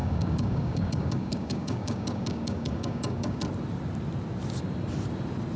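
Fishing reel clicking in a quick, even run of about five clicks a second, stopping about three and a half seconds in, over a low steady hum.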